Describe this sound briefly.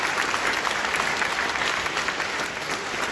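Audience applauding.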